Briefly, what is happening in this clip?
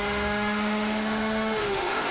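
BMW M1 race car's straight-six engine heard from inside the cockpit, running at high revs.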